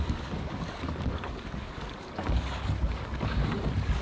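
Shallow river water running over stones, with wind buffeting the microphone; the low wind rumble grows stronger about two seconds in.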